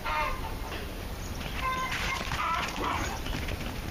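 Chickens clucking faintly: a short call just after the start, then a run of calls in the second half.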